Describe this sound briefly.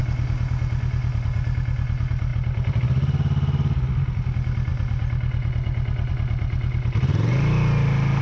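Motorcycle engine running at road speed with wind and road noise.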